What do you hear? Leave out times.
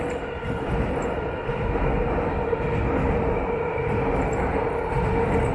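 A train running over the steel elevated railway bridge overhead: a loud, steady rumble with a constant humming tone.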